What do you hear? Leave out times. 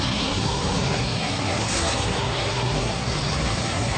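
Road traffic of motorbikes and a truck running, growing steadily louder as the vehicles cross.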